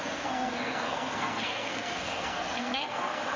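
Short, high-pitched vocal sounds from a young child, heard over a steady murmur of background noise.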